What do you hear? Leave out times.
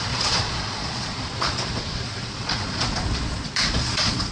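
Handling noise: a string of irregular light clicks and taps.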